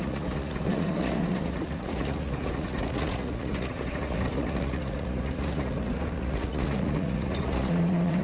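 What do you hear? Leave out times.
Off-road rally car's engine under load, its note rising and falling with the throttle as it is driven over rough grassy ground, with scattered knocks and rattles from the car jolting over bumps.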